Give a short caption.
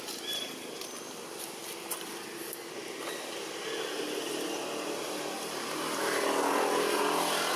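Outdoor ambience with a motor engine passing.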